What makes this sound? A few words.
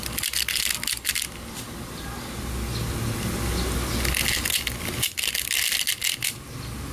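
Rubik's cube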